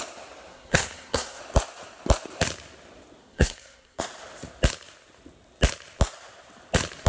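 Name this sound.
firework cake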